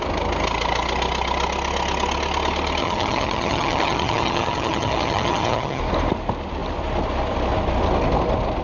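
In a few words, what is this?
tractor engine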